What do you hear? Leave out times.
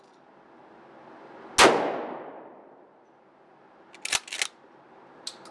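Gunshots at an indoor shooting range, a 12-gauge pump-action shotgun firing low-recoil slugs among them.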